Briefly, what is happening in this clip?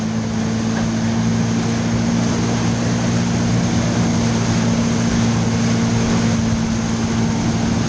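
Jet ski engine running steadily at speed while towing a tube, over the rush of its wake and spray.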